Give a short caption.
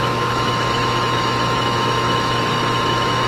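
Milling machine running steadily, its spindle driving a 0.050-inch drill bit down through a plastic Roomba side-brush hub: a constant hum with a steady high whine.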